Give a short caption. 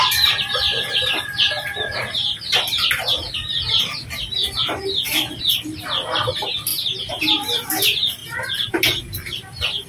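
Domestic chickens clucking, over a constant stream of fast, high chirps.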